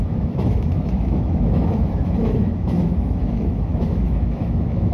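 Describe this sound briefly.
Running noise inside a 113 series electric train car moving at speed: a steady low rumble of wheels on rails, with occasional faint clicks.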